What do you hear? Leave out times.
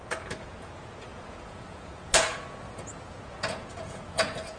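Screwdriver and pliers working a knockout slug loose from a metal breaker box: irregular sharp metallic clicks and taps, with three louder knocks that ring briefly.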